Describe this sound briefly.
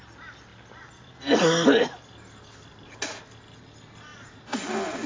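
A young man retching and coughing in four loud bouts.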